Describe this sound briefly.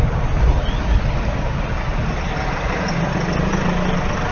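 Steady low rumble of a car's engine and tyres on the road, heard from inside the cabin through a dashcam.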